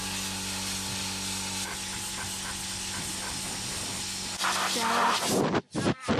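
Compressed-air blow gun hissing steadily. It gets louder for about a second, then gives several short blasts near the end.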